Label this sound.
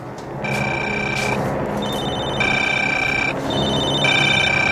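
telephone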